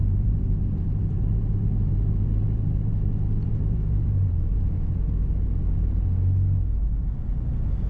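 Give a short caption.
Inside the cabin of a 1990 Toyota Land Cruiser FJ62 on the move: its 4.0-litre 3F-E straight-six engine runs steadily under a constant road rumble.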